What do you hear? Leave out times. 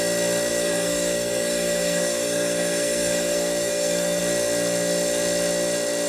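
1982 Carrier Siesta window air conditioner running and cooling, its Tecumseh reciprocating compressor and fan giving a steady hum.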